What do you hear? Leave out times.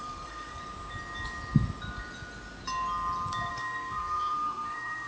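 Chime tones.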